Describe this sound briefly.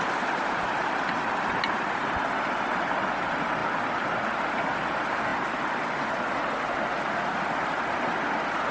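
Steady rush of river water pouring over a low stone weir.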